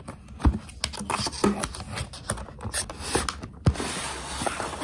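Cardboard product box being opened by hand: sharp clicks and taps as the flap is worked, then a steady rustling scrape near the end as the clear plastic tray slides out of the cardboard sleeve.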